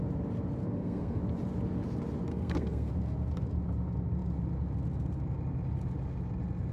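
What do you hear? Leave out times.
2002 MCI D4000 coach's Detroit Diesel Series 60 engine running steadily.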